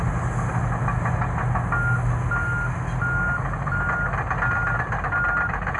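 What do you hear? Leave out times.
Heavy Caterpillar diesel engines of a D8T bulldozer and a 657 scraper running hard during push-loading.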